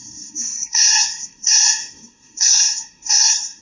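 A young golden retriever whining: four short, high-pitched whimpers, each rising and falling in pitch, beginning about a second in.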